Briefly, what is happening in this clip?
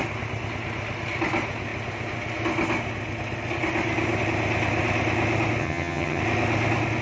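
Single-cylinder stationary diesel engine running steadily, driving a rice mill through long flat belts and pulleys.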